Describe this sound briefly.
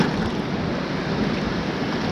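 Sea water sloshing around the raft and surf breaking on the reef, with wind buffeting the microphone. A few small knocks stand out now and then.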